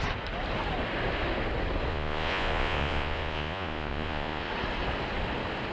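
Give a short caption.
Sea surf washing in steadily, with wind buffeting the microphone.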